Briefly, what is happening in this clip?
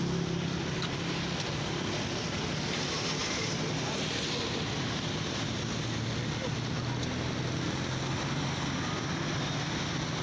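Steady road traffic from a busy city road: engines and tyres of passing cars and motorbikes.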